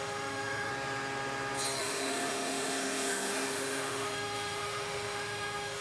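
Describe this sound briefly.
Table saw running with a steady hum.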